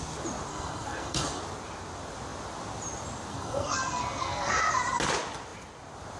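An axe chopping wood: two sharp chops about four seconds apart, the second louder.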